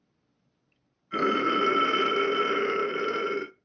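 A man's distorted low scream in the extreme-metal style: one held, rough growl of about two and a half seconds that starts and cuts off abruptly.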